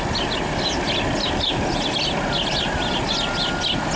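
Songbirds chirping rapidly and repeatedly, over the low, steady rumble of a distant Class 60 diesel-electric locomotive (Sulzer engine) hauling a container freight train towards the listener.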